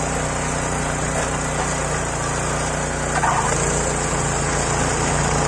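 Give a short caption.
Walk-behind snowblower engine running steadily while throwing snow.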